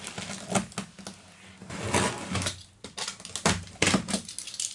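A box cutter slitting the packing tape along the top of a cardboard box: short scraping strokes and taps on the cardboard, in a few separate bursts.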